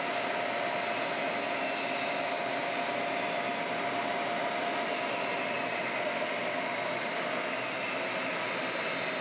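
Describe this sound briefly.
Twin-die blown film extruder line running: a loud, steady rushing hiss of machinery and moving air, with a high steady whine and lower steady hums over it.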